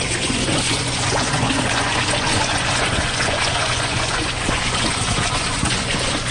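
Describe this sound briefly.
Clear mountain valley water flowing and trickling steadily.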